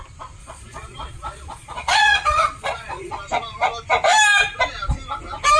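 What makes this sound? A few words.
rooster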